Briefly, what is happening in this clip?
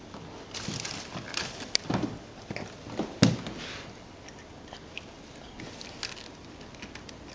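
A cat pulling and biting at a bundle of dry decorative stalks with a foil-wrapped base: rustling, crinkling and crackling.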